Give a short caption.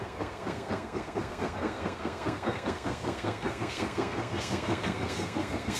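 Train wheels clacking over rail joints in a steady rhythm that grows louder as the C57 1 steam locomotive rolls slowly past.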